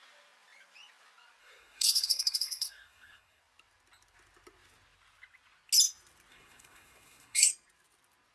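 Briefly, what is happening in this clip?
Small pet parrots in cages giving short, sharp high-pitched chirps, about a dozen spread out with gaps between them.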